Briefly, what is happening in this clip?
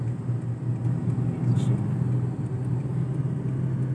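Steady low drone of a car's engine and tyres heard from inside the cabin while driving along a highway.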